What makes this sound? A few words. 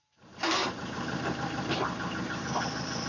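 tractor engine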